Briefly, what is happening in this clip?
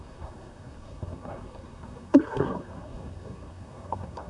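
Kayak paddling.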